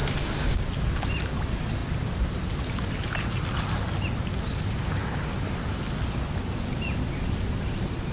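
Outdoor ambience: a steady low rumble with a few short high chirps from small birds, and a couple of faint knocks from the wooden boat as a person shifts in it.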